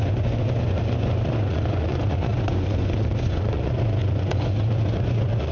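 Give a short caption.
Side-by-side UTV engine running steadily under way on a dirt trail, loud and low-pitched, with a few brief sharp knocks.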